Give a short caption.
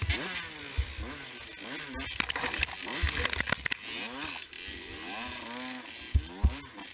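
2012 KTM 85 SX two-stroke dirt bike engine, fitted with a big bore kit, revving up and down over and over as it is ridden hard along a rutted trail. Short low thumps run through it.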